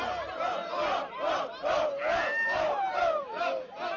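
A crowd of many people shouting and yelling at once, loud and sustained: the reaction to a freestyle rap punchline.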